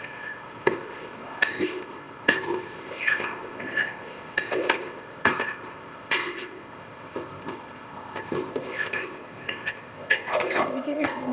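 Metal spoon stirring chopped vegetables and chicken in a metal cooking pot: irregular scrapes and knocks of the spoon against the pot's sides and bottom, coming thick and fast near the end.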